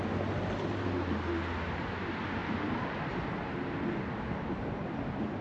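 Road and wind noise from a vehicle driving through city traffic, picked up by a camera mounted on the vehicle: a steady rushing noise, with a low hum that fades out about one and a half seconds in.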